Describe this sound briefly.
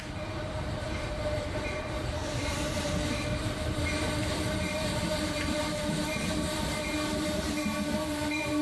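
A passenger train pulling into the station.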